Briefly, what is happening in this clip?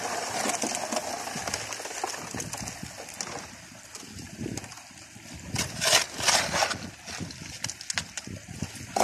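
Water running through a homemade highbanker's hopper and sluice, with gravel and stones rattling and clattering as they are fed in and washed down.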